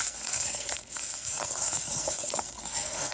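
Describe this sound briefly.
A yellow paper mailer being cut open with a utility knife and pulled apart by hand: crackling and crinkling of the paper, with many sharp clicks and rustles throughout.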